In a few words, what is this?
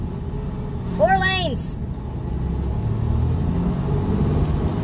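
truck engine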